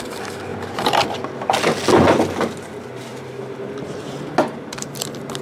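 Foil packs of 2012 Bowman Baseball cards being handled and stacked on a table: irregular crinkling and rustling of the wrappers, loudest about one and a half seconds in, and a single sharp click near the end. A faint low hum comes in about halfway.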